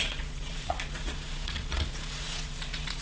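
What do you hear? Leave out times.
Plastic LEGO bricks clicking and clattering as hands pick through a loose pile on the table and press pieces onto a build: scattered, irregular light clicks. A steady low hum runs underneath.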